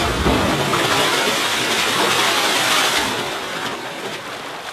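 A person plunging into a creek pool from a cliff jump: a sharp splash at the very start, then a long rush of spray and falling water that fades over about four seconds.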